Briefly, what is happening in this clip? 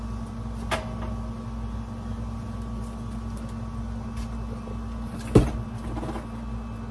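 Steady hum of a running air-conditioner unit, with a few sharp knocks and clatters of things being handled now and then.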